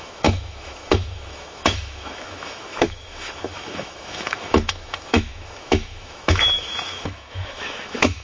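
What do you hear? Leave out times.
Axe chopping into a fallen spruce trunk.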